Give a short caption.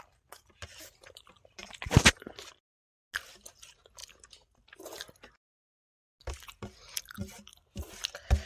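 Close-miked eating sounds: chewing and crunchy bites, with the wet squish of fingers mixing rice and dal. They come in irregular bursts with short pauses.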